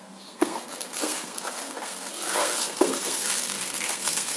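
Plastic bag crinkling and rustling as hands handle and lift out a bagged accessory, starting about half a second in, with irregular small crackles.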